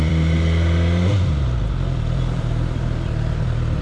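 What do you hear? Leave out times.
Suzuki GSX-S1000's inline-four engine running at low speed.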